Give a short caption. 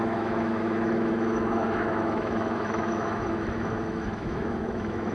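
Military helicopter flying and hovering overhead, its rotor and turbine engine running with a steady hum of a few held tones.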